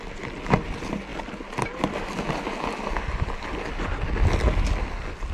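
Trek Fuel EX 7 mountain bike ridden over a rough forest trail: steady rolling tyre and air noise, with scattered clicks and knocks from the bike jolting over the ground.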